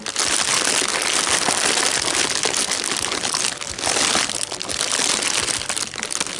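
Foil and plastic blind-bag packets crinkling and rustling as a hand rummages through a basket full of them: a dense run of small crackles that starts a moment in, with a brief lull about three and a half seconds in.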